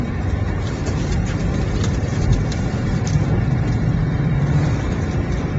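Steady low rumble of a car's engine and tyres driving slowly along a street, heard from inside the car.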